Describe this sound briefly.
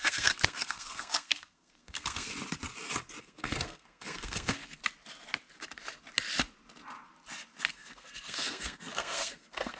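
Cardboard box being opened and handled, with the clear plastic sleeve around a crank-arm power meter crinkling; irregular rustles, scrapes and short taps.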